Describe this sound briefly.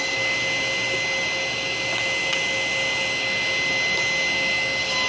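SawStop table saw running with a steady whine, cutting shallow stepped grooves into the sides of a small white oak panel block held in a toggle-clamp jig.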